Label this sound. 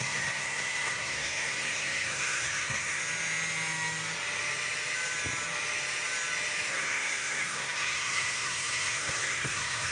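angle grinder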